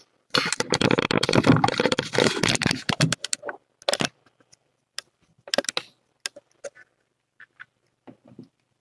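Mother cat climbing into the blanket-lined bed beside her kittens: a dense run of rapid scratching and rustling clicks for about three seconds, then scattered single clicks and short rustles as she settles.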